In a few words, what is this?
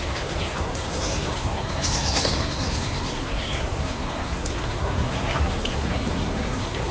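ambient noise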